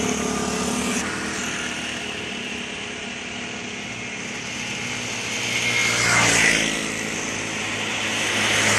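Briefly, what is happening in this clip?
Motorcycle engines droning as traffic passes along a road, swelling and fading several times as each vehicle goes by.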